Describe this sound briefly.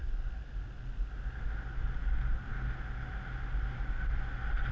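Wind buffeting an action camera's microphone while skiing, a low rumble that rises and falls, with skis hissing over the snow.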